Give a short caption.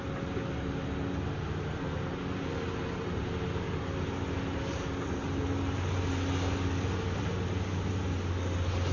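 Two Caterpillar excavators, a Cat 336 and a Cat 345, running their diesel engines under load as they dig and swing buckets of dirt, the engine note swelling and easing with each working cycle.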